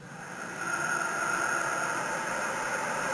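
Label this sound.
vehicle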